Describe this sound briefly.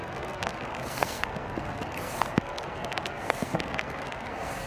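Steady rain falling on wet paving, a hiss of spattering with scattered drop ticks and a low rumble underneath.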